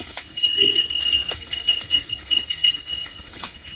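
Small bells on a running herd of goats jingling continuously, with light clatter of hooves on dry ground.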